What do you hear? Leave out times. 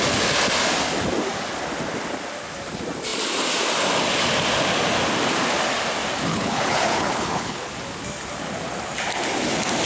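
Sea surf: waves breaking and washing up the beach.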